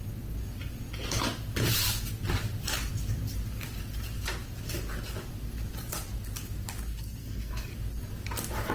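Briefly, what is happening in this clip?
Hand-handling sounds of cardstock being laid onto a Cricut cutting mat: scattered light taps and clicks with a few short rustles of paper, over a low steady hum.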